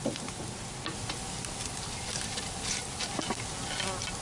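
A few light clicks and scrapes as a stick works the coals on the lid of a cast iron Dutch oven, over a quiet outdoor background; the sharpest click comes about a second in, another after about three and a half seconds.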